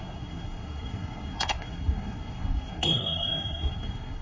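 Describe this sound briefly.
Two sharp clicks in quick succession.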